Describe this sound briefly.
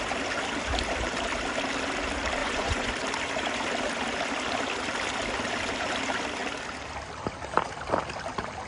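Shallow, rocky creek babbling steadily over stones.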